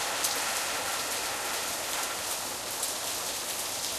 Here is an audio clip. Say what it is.
Medium Rain Ambience Tin Roof Top edlarez vsnr
Medium Rain Ambience hitting a Tin Roof top edlarez vsnr
rain, medium, ambience, soft, raining